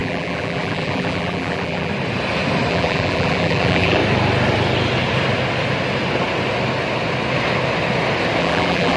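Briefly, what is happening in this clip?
Surf washing onto the beach, swelling into louder breaking waves several times, with wind on the microphone. The low hum of a fishing boat's engine runs faintly underneath.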